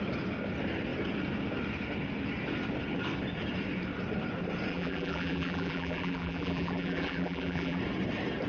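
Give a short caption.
Pakistan Railways passenger coaches rolling past close by, their wheels clicking over the rail joints in a steady clickety-clack.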